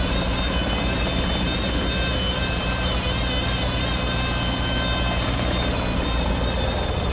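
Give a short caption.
Ponsse forwarder with a firefighting water tank running steadily, its diesel engine a constant low drone with several steady high-pitched whining tones from the machine's pump, over a hiss of spraying water.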